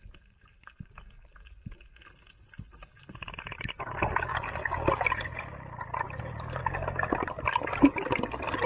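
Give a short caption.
Underwater reef sound with faint scattered clicks and crackle.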